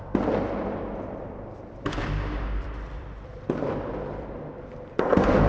Seaplane Hangar, Lukas form+sound workshop
sonification of the historic Seaplane hangar during the form+sound workshop of Lukas Kühne